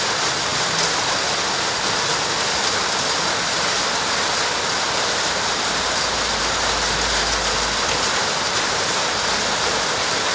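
Steady, even rushing background noise with no clear source, and a brief low rumble from about six and a half to eight seconds in.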